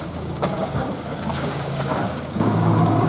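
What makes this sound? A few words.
boat engine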